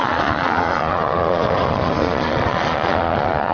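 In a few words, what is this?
model airplane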